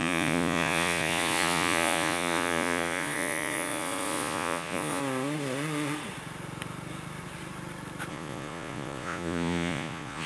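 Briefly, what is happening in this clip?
Dirt bike engines revving.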